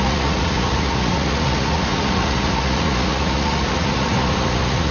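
Steady drone of a Cessna 172's piston engine and propeller in flight, heard inside the cockpit, with a constant hiss over it.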